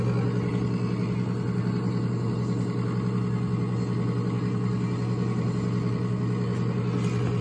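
Coleman mobile home furnace's combustion-air inducer motor running with a steady hum. The pressure switch fails to close while it runs, which the technician takes for a bad pressure switch.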